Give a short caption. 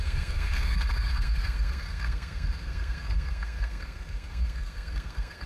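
Wind buffeting the body-worn action camera's microphone over skis hissing and scraping on groomed snow during a downhill run.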